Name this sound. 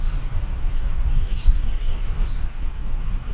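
songbird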